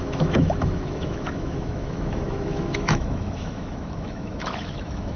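Small waves lapping against a fishing kayak's hull, a steady low wash. Two sharp short knocks stand out, the louder about half a second in and another about three seconds in.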